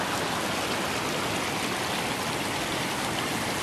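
Shallow mountain stream rushing steadily over rocks and stones.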